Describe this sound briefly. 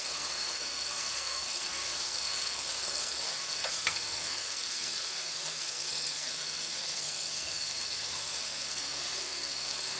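Prefilled syringe filling machine running, a steady high hiss over the noise of its mechanism.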